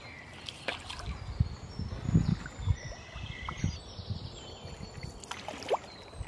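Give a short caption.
Canoe paddling on a calm river: paddle strokes with water splashing and trickling off the blades.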